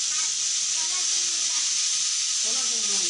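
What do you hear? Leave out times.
Hot oil sizzling steadily as puris deep-fry.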